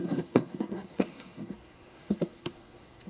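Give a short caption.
A taped cardboard box cut open with a single-edge razor blade and unpacked: short bursts of scraping, slicing and rustling.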